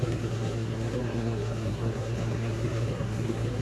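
Steady low machine hum with no change in pitch or strength.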